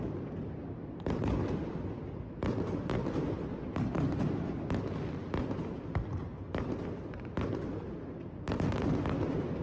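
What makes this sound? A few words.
fireworks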